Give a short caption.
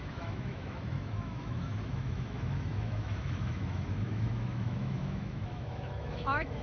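Steady road traffic rumble.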